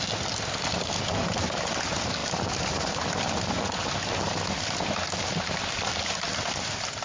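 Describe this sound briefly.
Fire crackling: a steady hiss dotted with many small, quick pops.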